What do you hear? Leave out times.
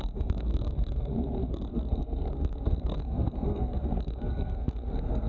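Steady wind rush and rumble over a bike-mounted camera's microphone while a road bicycle is ridden fast in a racing bunch, with tyre noise on the asphalt.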